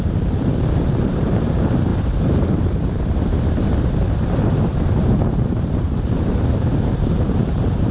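Steady low rumble of a car driving along a wet road: tyre and wind noise, with no change or single event standing out.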